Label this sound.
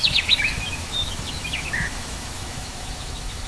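turkey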